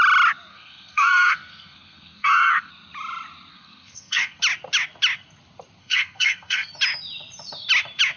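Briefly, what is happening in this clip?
Red-bellied woodpecker calling.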